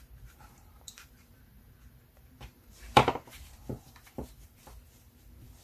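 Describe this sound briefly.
Small clips being clipped onto the edge of a paper journal cover with handling sounds.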